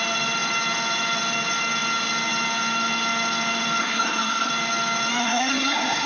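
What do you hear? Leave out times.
LDpower 2305 2600kv brushless motor spinning an HQ 5040 tri-blade propeller on a thrust stand.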